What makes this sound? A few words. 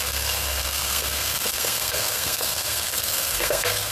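frying food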